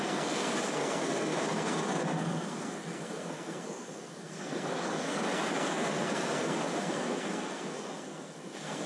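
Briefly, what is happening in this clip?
Small waves breaking and washing up over a sandy beach.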